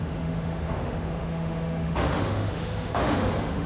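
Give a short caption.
Steady low drone of a ferry's engines.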